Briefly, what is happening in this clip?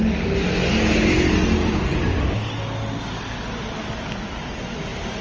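Street traffic noise: cars running and passing along a city road. A louder vehicle engine.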